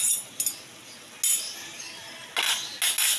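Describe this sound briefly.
Metal spoon clinking and scraping against a cooking pan while stir-frying noodles: a string of sharp, irregular strikes.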